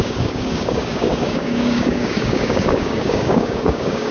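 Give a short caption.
Small speedboat under way on open water: wind buffeting the microphone and water rushing and slapping against the hull, over an outboard motor running.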